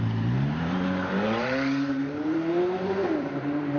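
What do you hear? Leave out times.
McLaren Senna's twin-turbo V8 pulling away and accelerating.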